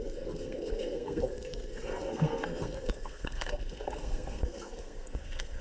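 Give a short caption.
Underwater recording.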